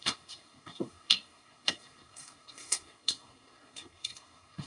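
Trading card slid into a clear plastic sleeve or holder: about eight light clicks and taps of stiff plastic at irregular spacing.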